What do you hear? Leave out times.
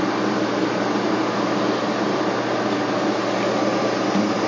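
Milling machine motor and spindle running at a steady speed, a constant whirring hum.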